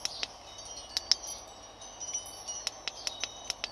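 Keypad of a Garmin GPSMAP 557xs chartplotter pressed over and over while scrolling through menus: a quick run of short clicks, some with a brief high beep.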